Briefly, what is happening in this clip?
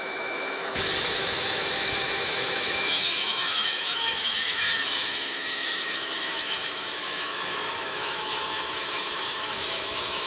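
Jobsite table saw ripping yellow pine 2x8 boards lengthwise, its blade running under load through several cuts.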